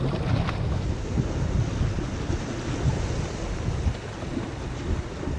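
Wind buffeting the microphone in a rough, gusty rumble, over seawater washing against breakwater rocks.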